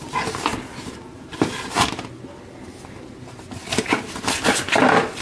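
Paper rustling from a folded paper installation guide being handled and put aside, in scattered short rustles with the loudest burst near the end.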